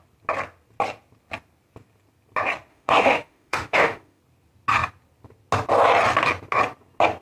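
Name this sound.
spatula scraping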